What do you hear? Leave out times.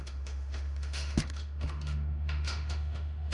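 Ratchet wrench clicking in short irregular runs as a bolt on the metal gate's hardware is tightened.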